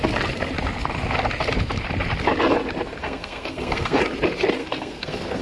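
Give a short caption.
Mountain bike riding a rough trail, heard from a chest-mounted action camera: wind buffeting the microphone, tyres rumbling over dirt and stones, and the bike rattling with many small knocks.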